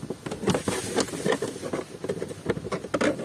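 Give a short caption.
Plastic fuse box cover panel under the dashboard being fitted back and pressed into place by hand: scattered plastic clicks and taps at irregular intervals.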